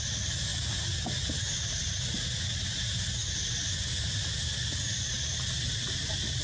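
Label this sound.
insects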